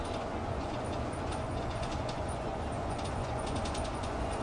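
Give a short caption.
City bus running, heard from inside the passenger cabin.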